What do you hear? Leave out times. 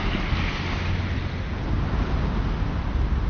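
Outdoor street noise on a wet road.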